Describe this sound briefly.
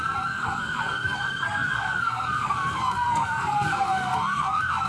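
Vehicle siren wailing.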